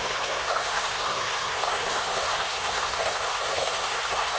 Zhonggua River, 埔里鎮成功里 - Brook
Brook, small stream
Zoom H2n Spatial audio
Nantou County, Taiwan, 14 July 2016